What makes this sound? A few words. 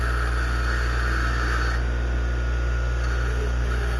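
bench grinder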